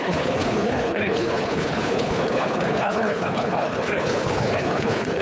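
Many voices talking at once in an echoing sports hall, with a handful of sharp smacks of boxing gloves striking pads, several grouped between about two and three seconds in and one a little after five seconds.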